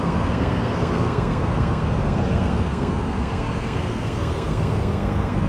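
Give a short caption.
Busy city road traffic, a steady wash of car and motorbike engines and tyres.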